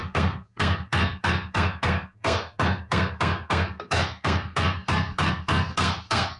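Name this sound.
hammer tapping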